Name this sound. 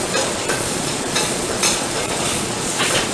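paint brush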